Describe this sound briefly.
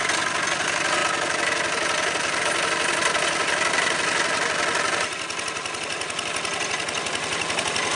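An old Kubota single-cylinder diesel on a two-wheel hand tractor runs steadily under load, knocking as it drives cage wheels through a muddy rice paddy.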